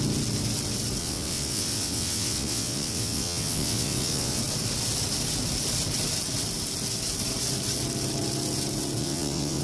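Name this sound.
car engine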